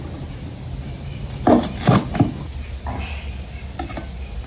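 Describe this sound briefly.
A manual post-hole digger working soil: a few scattered dull knocks and scrapes as the blades are driven in and worked, under a steady high-pitched insect drone.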